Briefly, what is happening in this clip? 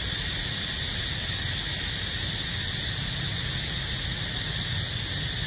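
Steady, continuous high-pitched drone of insects, unbroken throughout.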